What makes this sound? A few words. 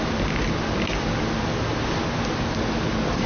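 crayon tin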